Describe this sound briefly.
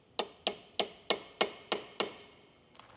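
Small hammer striking a pin punch to drive the pad retaining pin into a Brembo brake caliper: a couple of light single taps.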